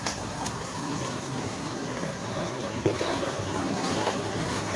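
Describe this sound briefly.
A motorcycle engine running steadily beneath indistinct background voices, with a few scattered knocks.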